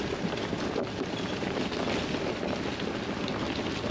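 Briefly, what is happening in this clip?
Pickup truck tyres rolling slowly over a dry, leaf-covered dirt trail, crunching leaves and twigs in a dense run of crackles and snaps, with wind noise on an outside microphone.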